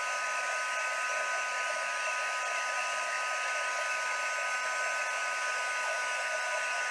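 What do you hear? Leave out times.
Embossing heat tool blowing hot air onto shrink-plastic petals to shrink them.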